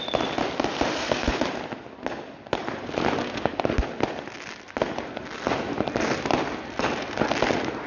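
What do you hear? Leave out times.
Firecrackers going off in a dense, rapid string of sharp cracks.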